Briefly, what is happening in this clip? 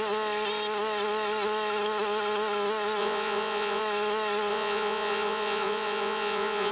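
Toro walk-behind stump grinder running steadily with an even-pitched engine drone as its small toothed cutter wheel grinds down a stump.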